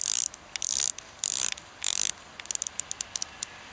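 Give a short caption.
Rotating bezel of a San Martin Iceball dive watch being turned by hand, ratcheting in runs of sharp clicks.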